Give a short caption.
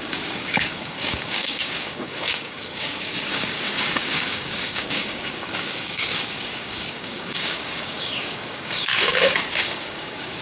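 Irregular sharp snaps and cracks of vegetation being broken and trodden in forest undergrowth.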